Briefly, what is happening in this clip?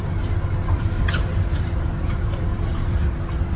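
Close-miked eating sounds: chewing with wet squishes and small clicks as rice is mixed and picked up by hand, scattered throughout over a steady low hum.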